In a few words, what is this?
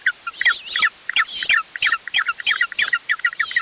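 bird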